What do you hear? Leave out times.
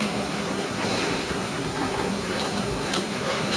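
Carving knife shaving small cuts off a wooden block to round it off: faint, irregular slicing and scraping with small clicks, over a steady low hum.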